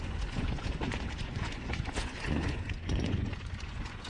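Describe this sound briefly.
Mountain bike riding down a rough trail: tyres rolling over dirt and stones and the bike rattling and clicking over bumps.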